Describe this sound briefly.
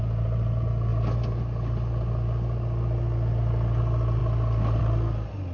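JCB 3DX backhoe loader's diesel engine working under load as its front loader bucket pushes and levels loose earth.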